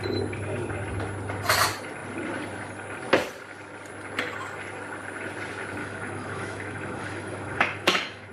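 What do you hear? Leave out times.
Rice and green beans bubbling steadily in broth in a stainless steel pot.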